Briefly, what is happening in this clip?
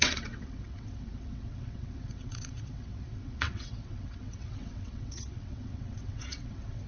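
Small clicks, taps and light clatter of smartphone parts being handled on a silicone repair mat.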